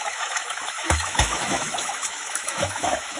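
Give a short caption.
A dog swimming and wading through a shallow creek, splashing irregularly over the steady running of the stream.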